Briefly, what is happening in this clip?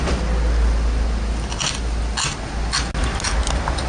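A kitchen knife chopping wild garlic (ramsons) leaves on a wooden cutting board.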